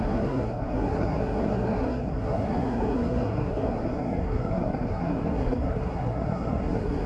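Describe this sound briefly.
2003 Honda CRF450R single-cylinder four-stroke dirt-bike engine running under way. Its pitch climbs and drops several times as the throttle is opened and eased through the gears, over a steady low rumble.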